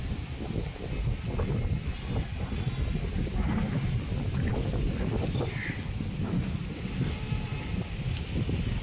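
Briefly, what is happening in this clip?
Wind buffeting the microphone: a low, gusting rumble that rises and falls.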